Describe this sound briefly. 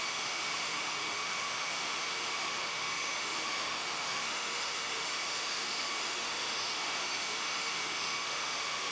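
Electric angle grinder running steadily, its disc worked against a cast bronze sculpture piece held in a vise while the piece is being cleaned up and polished.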